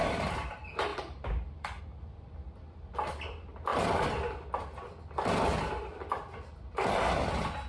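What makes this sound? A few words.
cutoff saw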